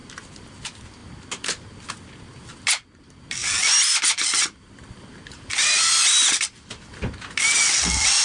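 Cordless drill running in four short bursts of about a second each against a wooden landing-gear mount, its whine climbing as each burst starts. A few light clicks come first.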